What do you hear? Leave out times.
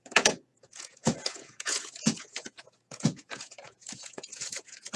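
Bowman's Best cardboard card box torn open by hand, and its wrapped trading-card packs rustling and crinkling as they are pulled out and laid down: a string of sharp clicks and crackles.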